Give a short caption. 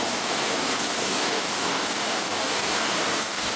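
Rushing water of a forest stream: a steady, loud, unbroken rush.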